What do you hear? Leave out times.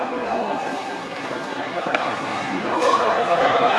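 Echoing voices in an indoor ice rink during a hockey game, with several sharp knocks of sticks and puck against the ice and boards.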